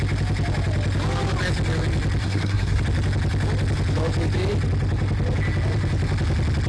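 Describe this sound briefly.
Harley-Davidson X440's single-cylinder engine idling steadily close by, a loud, even low pulsing that does not change.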